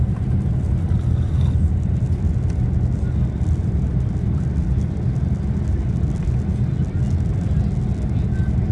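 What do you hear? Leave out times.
Airliner's turbofan engines spooling up to takeoff power, heard inside the cabin.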